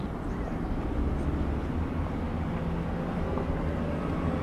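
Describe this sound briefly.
Engine of a passing motorboat on the river.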